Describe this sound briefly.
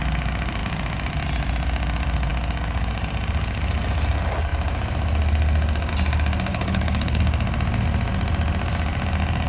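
An engine running steadily, a low hum with no change in speed.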